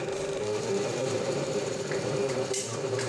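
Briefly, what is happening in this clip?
MakerBot Cupcake CNC 3D printer running, its stepper motors whirring steadily.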